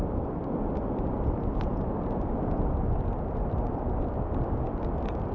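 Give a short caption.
Wind rumbling on the microphone over the steady wash of surf, a constant low noise with a few faint ticks.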